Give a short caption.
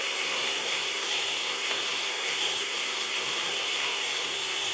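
Countertop blender with a glass jar running as it purées cooked chicken breast and eggs. It starts suddenly at low speed.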